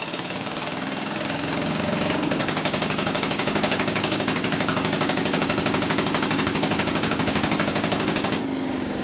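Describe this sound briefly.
Circa-1943 Stuart Turner generating set's single-cylinder two-stroke engine running just after being hand-cranked, with a rapid, even firing beat. It is quite noisy because it has no silencer.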